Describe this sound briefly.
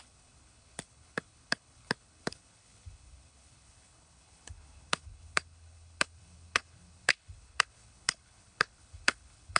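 Small hammer knocking bamboo stakes into the ground: sharp, crisp knocks in short scattered runs.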